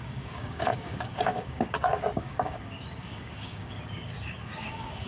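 Light clinks and taps in a quick cluster from about half a second to two and a half seconds in, as hands roll a stack of floured dough sheets on a wooden board with bangles knocking together. A steady high insect drone runs underneath.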